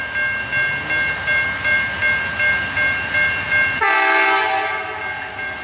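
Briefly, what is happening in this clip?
GE P42DC diesel passenger locomotive approaching and passing, sounding its horn in a run of long blasts with a short one or two among them.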